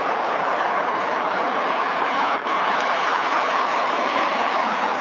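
Steady noise of multi-lane highway traffic, with a faint tick about three seconds in.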